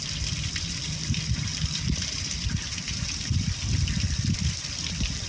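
Water pouring and splashing down over the lid and side shelves of a Char-Broil gas grill: a steady hiss of spray and streaming water, with irregular low thuds underneath.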